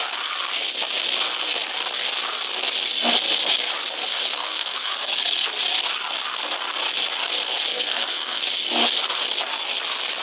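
Death metal band playing live, heard as a dense, distorted wash of guitars and cymbals with almost no bass.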